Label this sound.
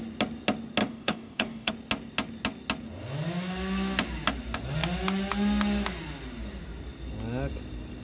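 hammer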